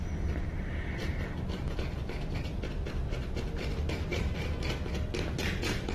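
Crinkly clicks and scratches from an inflatable plastic fish toy being pressed and rubbed against biscuits, coming faster and louder in the second half.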